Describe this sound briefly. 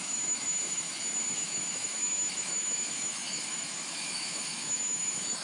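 Learjet 25's General Electric CJ610 turbojet running on the ground, loud and steady.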